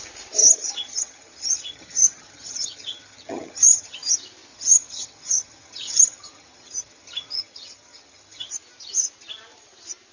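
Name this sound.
bird chicks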